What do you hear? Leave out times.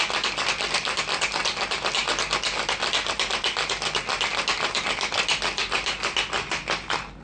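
Ice being shaken hard in a metal cocktail shaker.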